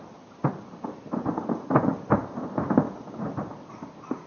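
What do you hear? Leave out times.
Distant aerial fireworks bursting in quick succession: a dense run of muffled bangs and booms of varying loudness.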